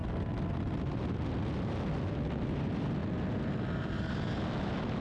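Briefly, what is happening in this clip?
Two sports cars racing side by side at speed.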